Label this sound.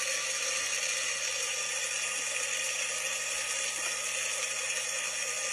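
blender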